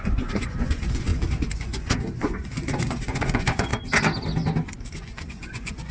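Kitchen knife scraping the scales off a rockfish on a stainless steel counter: a quick run of rasping scrapes and clicks, with one louder scrape about four seconds in.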